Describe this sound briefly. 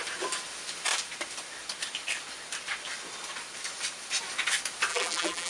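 Spinach and vegetables frying in a pan, giving faint, irregular crackling and popping clicks, with a few louder clicks now and then as eggs are added one by one.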